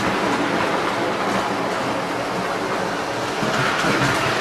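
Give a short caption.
Postwar Lionel O-gauge toy trains running on three-rail tinplate track: a steady clattering rumble of wheels and motor.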